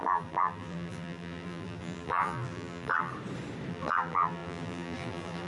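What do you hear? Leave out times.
Pomeranian barking.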